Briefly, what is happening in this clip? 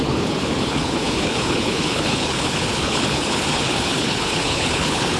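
Steady rushing of river water pouring over a low spillway close by.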